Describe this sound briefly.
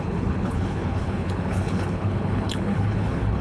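Steady low vehicle rumble heard from inside a car cabin, with a few faint soft clicks while someone eats fries.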